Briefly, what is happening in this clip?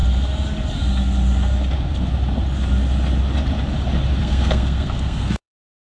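Caterpillar 140M motor grader's diesel engine running steadily under load as the machine approaches, with the blade scraping the rocky road surface and stones crunching and knocking.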